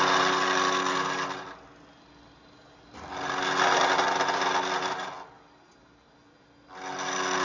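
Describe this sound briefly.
Vertical milling machine's cutter machining the tops of bolts held in a fixture block, facing them to an exact length.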